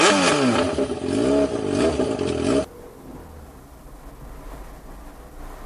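A motorcycle engine revving up and down several times, cutting off abruptly about three seconds in, followed by the quieter low, steady rumble of a car driving.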